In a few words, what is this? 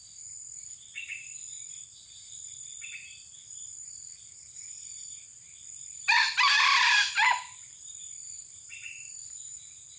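rooster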